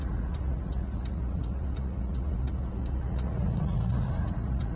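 A car's turn-signal indicator ticks evenly, about three times a second, over the steady low rumble of the engine and road noise inside the cabin.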